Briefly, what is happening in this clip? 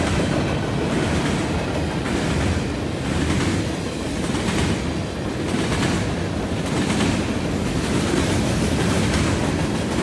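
Freight train cars (covered hoppers and tank cars) rolling past with a steady rumble.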